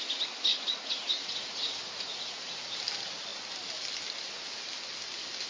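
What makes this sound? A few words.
bird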